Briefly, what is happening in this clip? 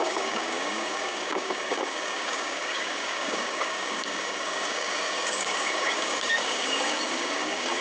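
Scattered light clicks, taps and small rattles from hands handling a bare LCD panel, its wires and a small tool, over a steady hiss.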